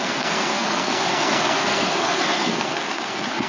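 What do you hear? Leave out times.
Rough sea surf stirred up ahead of a typhoon: a steady rushing of breaking waves and foam washing up the beach.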